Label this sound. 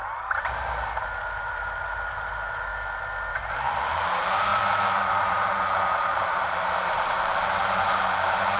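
drone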